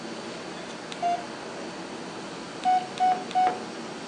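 Samsung Gusto 3 flip phone key tones as its navigation key is pressed: short identical beeps, each with a faint click. One comes about a second in, then three quick ones near the end as the menu scrolls.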